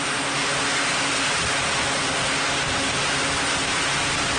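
Loud, steady noise of aircraft engines running on an aircraft carrier's flight deck, with a faint low hum of steady tones underneath.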